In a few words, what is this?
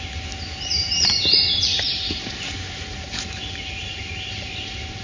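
songbird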